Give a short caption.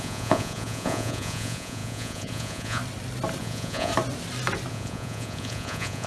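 Onions, garlic and tomato paste sizzling gently in a frying pan while a wooden spatula stirs and scrapes through them. Short scrapes and knocks of the spatula against the pan come now and then.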